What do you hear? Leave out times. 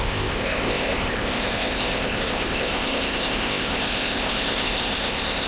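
An engine running steadily, a low hum with a fine even pulse.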